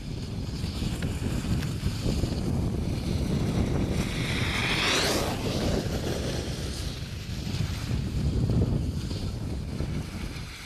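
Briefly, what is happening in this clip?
Wind buffeting the microphone of a camera carried downhill by a skier, a steady low rumble. Over it.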